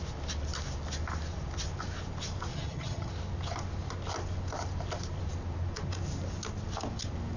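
Irregular small clicks and ticks of a hand screwdriver with a Torx T15 bit turning out the screws of an SP3 CPU socket's spring-loaded retention frame, over a low steady hum.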